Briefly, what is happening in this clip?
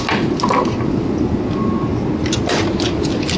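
Small hand tools on thin hookup wire.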